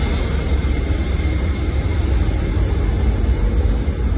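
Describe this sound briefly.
Canvas-covered military trucks driving past in a column: steady diesel engine and tyre noise.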